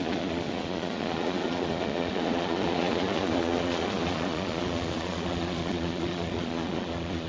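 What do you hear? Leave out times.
Train passing close by: cars rolling over the rails with a steady clatter and thin high tones of wheel squeal.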